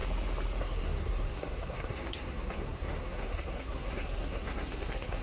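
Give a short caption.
Urad dal batter deep-frying in hot oil in an iron kadhai.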